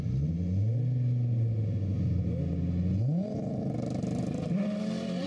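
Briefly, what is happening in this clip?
Two car engines revving at a drag-race start, their pitch rising and falling.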